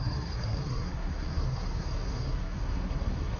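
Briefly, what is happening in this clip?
Garbage truck on the move.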